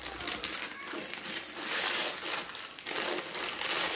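Gift-wrapping paper being torn and crinkled as a present is unwrapped, with the loudest rip about halfway through.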